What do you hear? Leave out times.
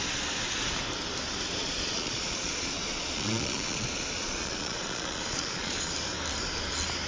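Steady rush of river water: an even, unbroken noise.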